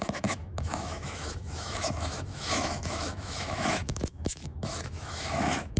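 Long acrylic fingernails scratching quickly back and forth over a textured printed sign, the scratching swelling and fading with each stroke. A few sharp nail taps come in the last two seconds.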